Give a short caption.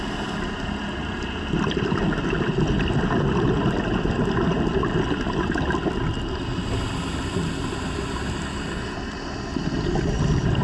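Diver breathing through a scuba regulator underwater.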